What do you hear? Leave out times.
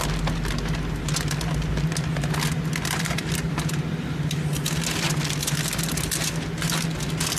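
Sheet of wet window tint film crinkling and crackling with many scattered small ticks as it is handled and rolled against the inside of a windshield, over a steady low hum.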